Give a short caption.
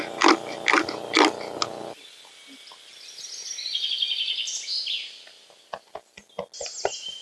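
Crisp crunching and clicking from food preparation, a quick run of sharp cracks, with small birds chirping and twittering in the background.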